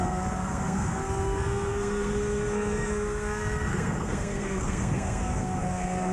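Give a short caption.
Racing kart engine heard onboard at race speed. Its pitch climbs steadily along each straight and drops sharply as the driver lifts off for a corner, several times over.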